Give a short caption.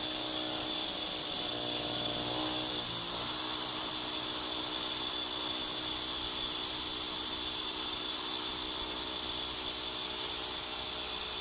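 DeWalt DCG405F 18V cordless angle grinder with a segmented diamond blade cutting through installed marble tile, running steadily with a high whine.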